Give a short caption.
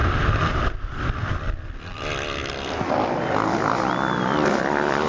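Motocross bike engines revving hard.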